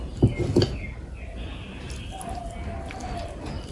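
Wet, squishy eating sounds of curry close to the microphone, with two loud low knocks about half a second in, then fainter wet clicks.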